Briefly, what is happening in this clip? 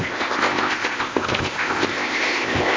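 Wind buffeting the microphone: a steady rushing with irregular low thumps.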